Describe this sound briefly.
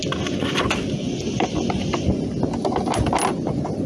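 Hard plastic car trim parts being handled, with small fasteners pressed and fitted into the panel: scattered sharp clicks, taps and light rattles of plastic.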